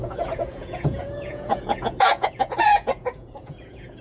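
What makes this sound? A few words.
chicken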